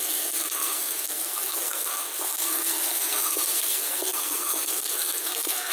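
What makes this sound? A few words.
water spray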